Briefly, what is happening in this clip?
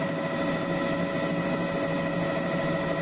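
Bell 206 JetRanger helicopter heard from inside the cabin: the Allison 250 turboshaft's steady, high whine over the rapid beat of the main rotor, holding constant.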